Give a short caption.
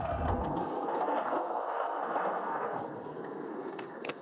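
Skateboard wheels rolling on concrete.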